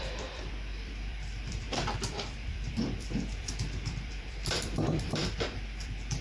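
Typing on an HP EliteBook 8470p laptop keyboard: scattered key clicks, with a louder run of taps about five seconds in.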